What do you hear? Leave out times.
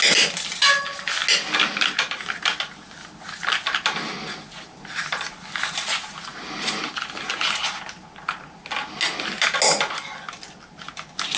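Hands working a Shimano 105 road-bike brake-shift lever and its cable: irregular small clicks, rattles and rustling.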